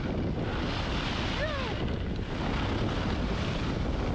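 Wind buffeting an action-camera microphone during a fast ski run, mixed with the skis running over groomed snow, as a steady loud rush. A brief falling tone about one and a half seconds in.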